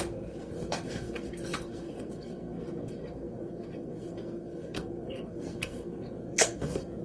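A steady low hum with a few scattered small clicks and taps, the sharpest one near the end.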